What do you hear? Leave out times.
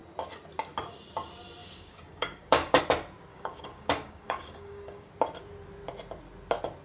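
Wooden spatula stirring rice, vegetables and water in an aluminium pressure cooker, scraping and knocking against the pot's metal sides in irregular clicks.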